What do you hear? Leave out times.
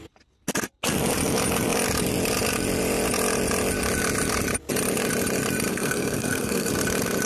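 A steady hum.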